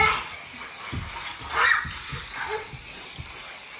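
A child laughing, then short bursts of children's voices and exclamations.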